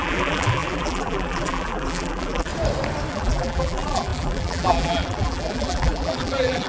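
Footsteps on a pavement while walking, with faint background voices coming in from about two and a half seconds in.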